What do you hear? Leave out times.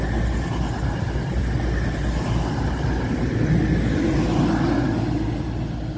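East Midlands Railway Class 222 Meridian diesel multiple unit passing close by, its underfloor diesel engines and wheels on the rails making a loud rumble.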